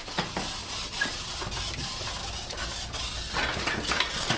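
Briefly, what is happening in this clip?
Cardboard packages being handled on a hand truck.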